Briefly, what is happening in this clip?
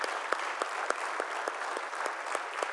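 A congregation applauding.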